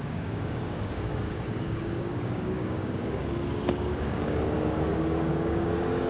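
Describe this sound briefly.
Vespa Primavera 150 scooter under way, its engine tone climbing slowly in pitch as it picks up speed, over a steady low rumble of riding noise.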